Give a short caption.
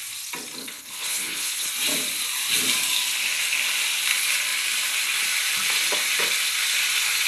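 Beef tenderloin frying in hot flax oil in a frying pan.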